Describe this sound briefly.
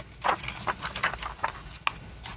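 A Blu-ray box set being handled: plastic wrap crinkling, with scattered clicks and scrapes from the cardboard slip case and the plastic disc case.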